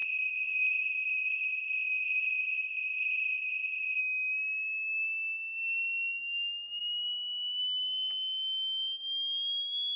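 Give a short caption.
Motorola piezo tweeter driven by an HP 3310A function generator, giving a loud, piercing single tone at 2,500 hertz.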